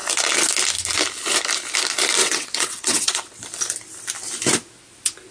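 Small plastic zip-lock bag crinkling as it is opened and handled, a dense run of crackles for about three and a half seconds, then a few scattered rustles that stop about four and a half seconds in.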